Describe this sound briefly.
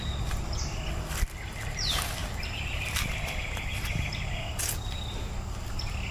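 Outdoor ambience: short bird chirps and a buzzing insect call over a steady low rumble on the microphone, with a few sharp knocks.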